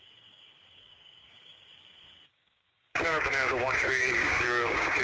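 Air traffic control radio channel: faint hiss of an open channel for a bit under three seconds, a moment of silence, then a loud, narrow-band radio voice transmission for the last few seconds.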